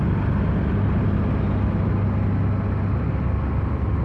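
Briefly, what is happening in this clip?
Lit-up semi-trucks rolling past with their diesel engines running in a steady low drone.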